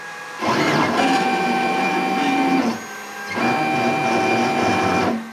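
A hobby CNC machine's stepper motors driving its laser head in two moves of about two seconds each, each with a steady whine, as it burns a cross mark into a drawer bottom.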